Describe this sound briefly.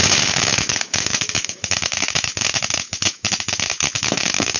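Firework fountain cake firing.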